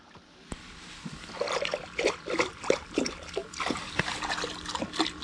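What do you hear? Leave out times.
Hands being rinsed in lake water over the side of a boat.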